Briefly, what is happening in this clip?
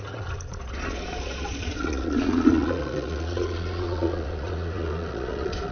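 Water running from a mono basin tap into a ceramic wash basin and draining down through the new waste and plastic bottle trap.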